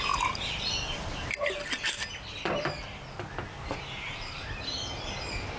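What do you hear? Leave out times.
Small birds chirping on and off.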